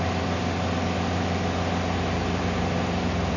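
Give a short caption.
Steelbro sidelifter lifting a shipping container with its hydraulic crane arms: a steady, deep engine drone with a constant hum, unbroken through the lift.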